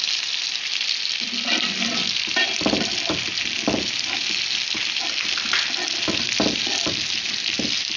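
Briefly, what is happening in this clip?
Strips of meat sizzling in hot oil in a pan, turned and scraped with a metal spatula in irregular strokes.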